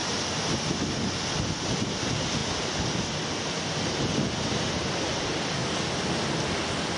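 Wind buffeting the microphone over a steady rushing hiss of sea, with gusty low rumbles.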